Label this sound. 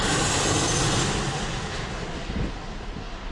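aircraft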